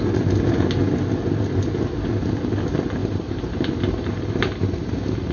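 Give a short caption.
Homemade copper-coil alcohol stove burning with a large flame: a steady low rushing noise, with scattered sharp crackles and ticks through it.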